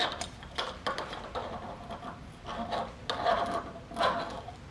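Fork damper assembly being slid down into the oil-filled fork tube of a 2014 Suzuki GSX-R750: soft scraping and rubbing of metal parts with a few light clicks.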